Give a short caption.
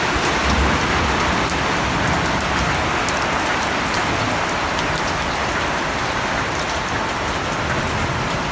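Steady rain falling on leaves and puddled gravel ground, with scattered drips.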